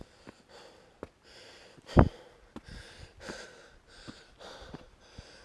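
A hiker breathing hard while walking, short puffs about twice a second, with light taps of footsteps on rock and one louder knock about two seconds in.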